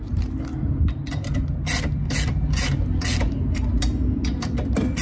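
Rear brake rotor scraping against the parking-brake shoes inside its hat as it is worked loose, a run of rasping strokes, a sign that the handbrake shoes are catching on the rotor. A sharp knock near the end is the loudest sound.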